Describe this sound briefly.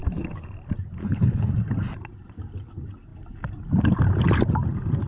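Scuba regulator breathing heard underwater.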